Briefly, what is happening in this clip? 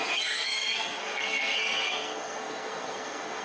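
Passenger coaches of a Thello night train rolling slowly past.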